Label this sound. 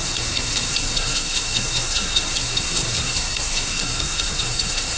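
clock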